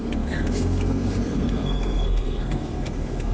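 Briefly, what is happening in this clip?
Cabin sound of a Toyota Isis 2.0 driving slowly through town.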